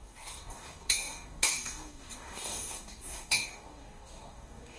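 Metal spoon clinking against a plate of fried instant noodles while eating: three sharp clinks, the second and third a couple of seconds apart, with softer scraping and eating noises between.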